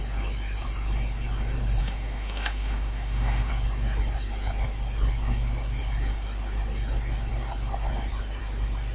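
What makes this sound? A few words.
keyboard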